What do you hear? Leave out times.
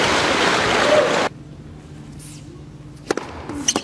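Arena crowd applauding and cheering after a point.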